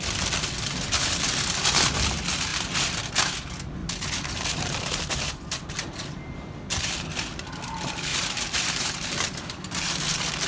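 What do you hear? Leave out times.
Aluminium foil crinkling and crackling as it is folded and crimped shut by hand, on and off.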